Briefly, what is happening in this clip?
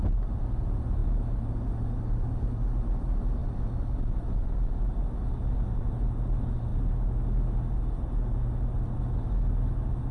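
Strong sandstorm wind buffeting the microphone.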